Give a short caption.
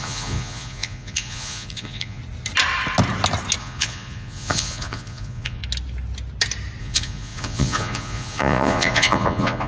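Hand ratchet clicking and metal tool clinking against exhaust bolts as the header is unbolted from the downpipe on a Mazda Miata, in irregular strokes.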